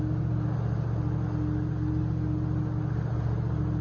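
Meridian 341 motor yacht running at cruising speed: steady drone of its gas engines, with water rushing and splashing along the hull close to the microphone.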